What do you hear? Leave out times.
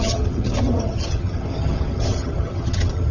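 Baking parchment rustling and crinkling in about five short, faint scratches as hands lift and handle cut shortbread dough on it.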